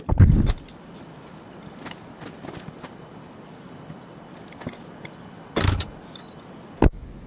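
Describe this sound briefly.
Intermittent metal clinks, clacks and knocks of small steering-column parts and hand tools being handled.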